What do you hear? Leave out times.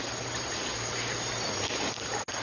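Insects droning steadily at a high pitch over running river water.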